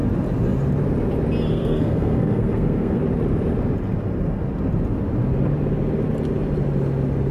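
Car driving on a wet road, heard from inside the cabin: a steady low rumble of engine and tyres, with an engine hum that comes up twice.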